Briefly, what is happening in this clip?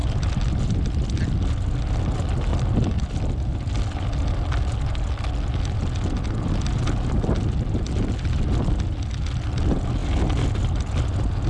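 Wind buffeting the microphone of a handlebar-mounted camera while riding, a steady low rumble.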